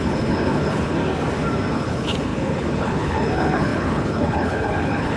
Carrera, Medellín, Aranjuez, Medellín, Antioquia, Colombia - Tarde Udea